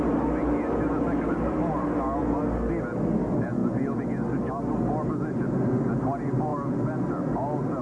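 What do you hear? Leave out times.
A field of modified stock cars running laps together, their engines blending into one steady drone that holds an even level, with voices mixed in.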